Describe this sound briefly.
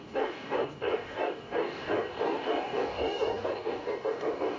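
LGB garden-scale model train running along its outdoor track.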